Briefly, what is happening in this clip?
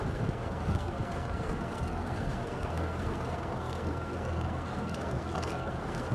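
A boat engine idling steadily with a constant low hum, under indistinct voices.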